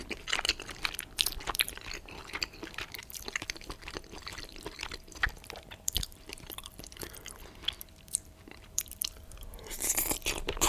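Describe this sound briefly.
Close-miked wet chewing and slurping of cheesy spaghetti bolognese, with many small sticky mouth clicks.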